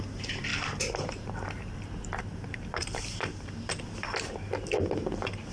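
Scattered soft clicks and crunchy, chewing-like noises at irregular intervals, acting out a toy figure eating from a miniature plastic ramen bowl.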